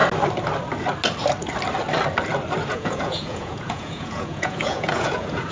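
Plastic spatula stirring a liquid agar-agar pudding mixture in an aluminium saucepan, scraping around the pan, with a few sharp knocks of the spatula against the pan.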